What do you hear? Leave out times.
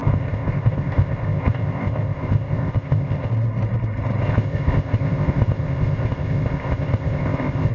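Bicycle riding on a wet road, picked up by a handlebar-mounted GoPro Hero 2 in its housing: a loud, steady, muffled low rumble of the ride with no distinct events.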